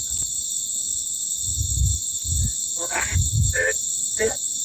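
A steady chorus of crickets trilling, with a few dull low thumps now and then.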